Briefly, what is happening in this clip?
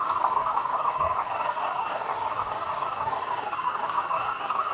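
Bachmann Class 117 DMU model's DCC sound decoder playing a first-generation diesel multiple unit's engines running, through the model's small speakers. The sound is steady and thin, with no deep bass.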